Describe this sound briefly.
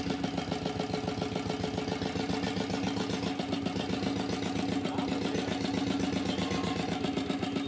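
Single-cylinder diesel pump engine running steadily with an even, rapid chugging beat, its rocker cover off.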